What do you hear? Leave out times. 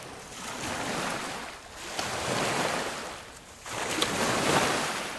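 Sea surf washing in.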